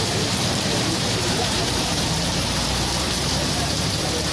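Heavy rain falling steadily, an even, dense hiss of rain pouring down.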